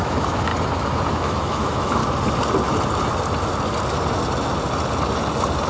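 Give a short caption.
Stone crusher running under load: a steady low machine rumble with dense crackling and cracking of rock being broken.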